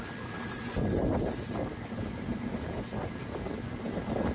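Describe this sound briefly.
Harbour Hopper amphibious tour vehicle's engine running steadily as it cruises on the water.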